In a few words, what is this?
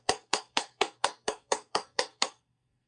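hand clapping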